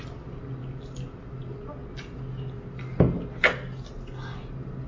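A person eating raw toro tuna: soft chewing and mouth noises with small clicks over a low steady hum, and two sharp clicks about half a second apart a little past halfway.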